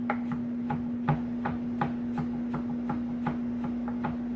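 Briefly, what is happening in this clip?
Kitchen knife mincing garlic on a bamboo cutting board.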